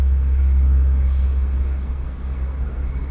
Dongshan Station, Yilan County - In the station platform
In the station platform, Environmental sounds of the station, Station broadcast messages, Train arrived, Binaural recordings, Zoom H4n+ Soundman OKM II
8 November 2013, 10:27